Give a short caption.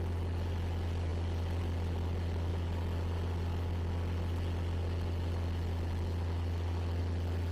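Case IH Quadtrac tractor's diesel engine running steadily under load as it tows a Morris air seeder cart and seeding bar past, a deep steady drone.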